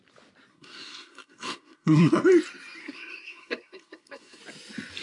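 Someone chewing a mouthful of fried chicken, with small scattered crunching clicks, and a loud burst of wheezing laughter a little over one and a half seconds in.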